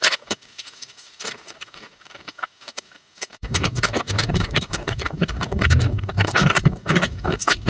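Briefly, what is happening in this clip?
Small steel hardware clicking and clinking as bolts, nuts and a steel caster bracket are handled and fitted together.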